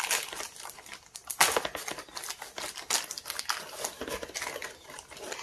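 Clear plastic film and hot glue crinkling and crackling as they are peeled and tugged off the rim of a cured resin bowl, in faint irregular crackles with a louder burst about one and a half seconds in.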